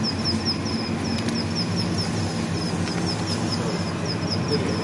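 Insect chirping steadily: short high notes in quick runs of three or four, repeating about every second, over a low steady hum.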